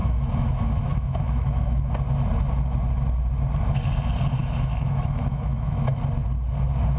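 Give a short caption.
Steady loud rush of wind and road noise from a bicycle ridden at race speed on wet roads.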